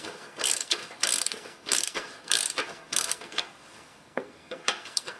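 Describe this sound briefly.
Hand ratchet wrench clicking in repeated runs of strokes as the nut on an exhaust pipe clamp is undone.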